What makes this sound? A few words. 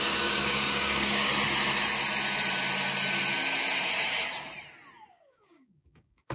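vacuum cleaner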